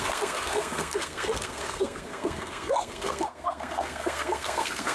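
Shallow, muddy stream water splashing and sloshing as people wade through it and snatch at a fish with their hands, with many quick water plinks over the rush of the splashes.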